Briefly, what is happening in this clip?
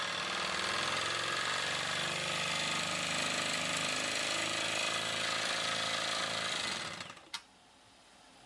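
Wilesco D24 model steam engine running fast with a dense, rapid clatter.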